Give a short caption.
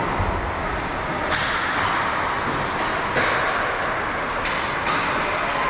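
Ice hockey play: a steady scrape of skates on the ice, broken by a few sharp knocks of sticks and puck.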